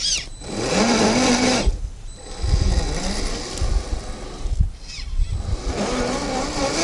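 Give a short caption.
Electric motor and geared drivetrain of a 1/10-scale RC crawler whining as it climbs dirt mounds. The pitch rises and falls with the throttle, and it cuts out briefly several times when the truck stops.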